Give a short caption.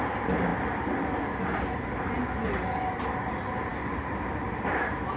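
Running noise inside a moving SkyTrain car: a steady rumble of the wheels on the elevated track, with a steady electric whine over it.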